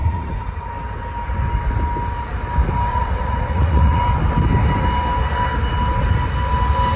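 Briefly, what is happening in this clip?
Airbus A350 jet engines at takeoff power as the airliner rolls down the runway.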